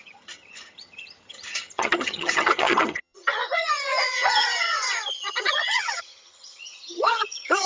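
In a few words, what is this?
sound effects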